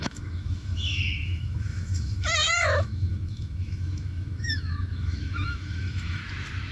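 A cat meows once, a wavering call of about half a second about two seconds in, over a steady low background hum.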